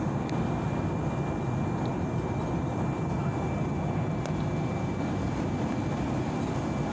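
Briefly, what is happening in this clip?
Jet airliner cabin noise while taxiing, heard from inside: the engines' steady rumble and hiss, with a faint thin steady whine above it.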